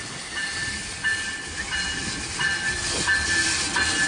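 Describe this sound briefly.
Amtrak Siemens ALC-42 Charger diesel-electric locomotive arriving with a passenger train. It grows louder as it draws alongside.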